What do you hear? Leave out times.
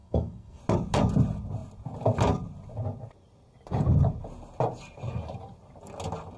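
Hard plastic knocks and clacks as a 12-volt pump is worked loose from its fittings and lifted out of a metal skid box.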